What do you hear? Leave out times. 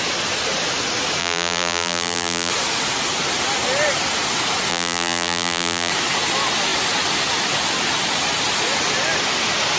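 Waterfall cascading down a tall, tiered rock face.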